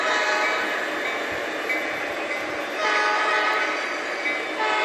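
Sampled horn of a Lionel Legacy SD70ACe model diesel locomotive sounding in blasts: one at the start, a longer one from about three seconds in, and another starting near the end, over the steady rolling noise of the model container cars on the track.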